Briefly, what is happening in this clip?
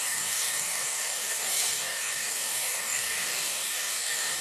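Dyson Airwrap running with its round volumising brush attachment, a steady rush of blown air with a thin high whine from the motor.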